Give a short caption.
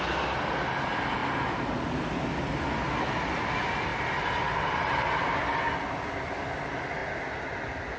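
PKP Intercity EP07 electric locomotive hauling a train of passenger coaches past at speed: a steady rush of wheels on rail.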